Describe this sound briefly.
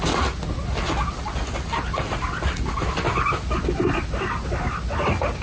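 Two guinea pigs in a dominance squabble.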